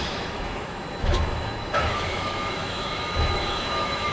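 Lift cabin running in its shaft: a low rumble with a few knocks, and a thin steady whine from about two seconds in.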